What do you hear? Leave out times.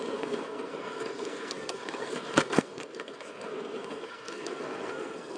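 G scale model train running along garden track: a steady whine from the locomotive's electric motor and gearing, with the wheels clicking and scraping on the rails.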